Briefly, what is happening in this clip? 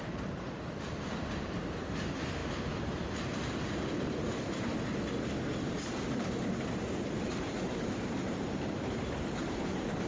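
Bombardier R62A subway train arriving at a station.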